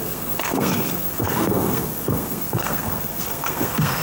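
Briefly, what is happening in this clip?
Badminton rally.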